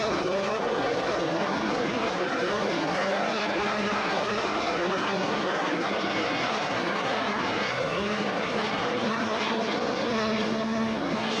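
A pack of IMCA stock car V8 engines running at racing speed around a dirt oval, a steady, unbroken drone of several cars at once, recorded through a VHS camcorder's microphone.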